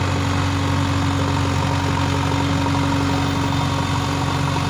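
JCB 3DX backhoe loader's diesel engine running steadily with an even hum while its hydraulics push the backhoe and loader arms down, lifting the machine's rear wheels off the ground.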